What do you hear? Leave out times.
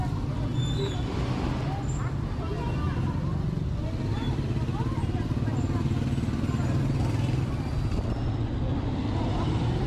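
Busy street sounds.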